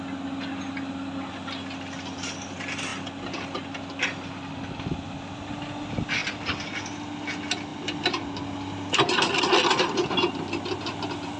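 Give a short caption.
Komatsu PC210 excavator's diesel engine running at a steady speed while the boom and arm are worked.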